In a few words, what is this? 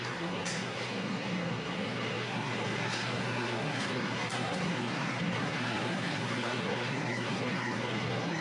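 kitchen machinery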